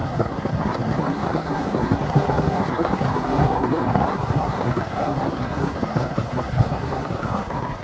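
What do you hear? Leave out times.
Motorcycle running steadily at road speed, its engine under a constant rush of wind and road noise on the handlebar-mounted microphone.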